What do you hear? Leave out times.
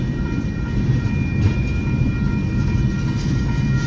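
Long freight train of loaded oil tank cars rolling steadily through a grade crossing: a continuous low rumble of wheels on rail, with several steady high-pitched tones over it, heard from inside a car's cabin.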